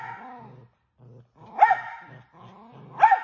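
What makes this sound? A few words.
dog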